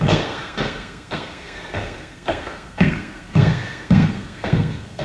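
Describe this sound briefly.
Short stretches of a man's voice, not picked up as words, with scattered thuds and knocks of bodies and feet on foam exercise mats.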